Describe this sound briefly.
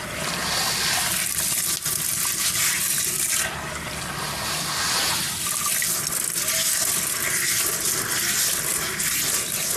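Hands squeezing and crumbling lumps of wet, gritty brown dirt in a basin of muddy water, with sloshing and squelching.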